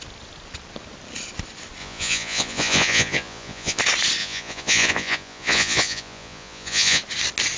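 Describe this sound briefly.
Domestic cat eating raw meat chunks.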